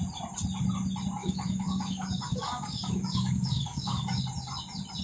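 Chickens clucking and birds chirping in quick repeated calls, over a steady low hum from the running mobile rice mill.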